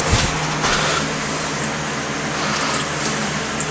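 Lacquer thinner poured from a plastic jug onto a bare steel sheet: faint, soft liquid splashing over a steady low hum. A brief rag wipe on the metal is heard at the very start.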